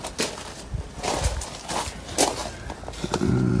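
Footsteps, irregular short steps and knocks, as the camera operator moves along the side of the motorhome; a short voiced hum comes in near the end.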